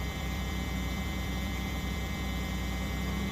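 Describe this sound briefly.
School bus engine running with the throttle held up a little to build air pressure, its note shifting a few times. Over it the steady, high low-air warning buzzer sounds throughout, the sign that the air tanks are still below about 60 psi.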